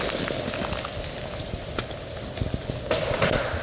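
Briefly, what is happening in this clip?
Freezing rain falling on ice-coated trees and ground, a steady patter with scattered ticks.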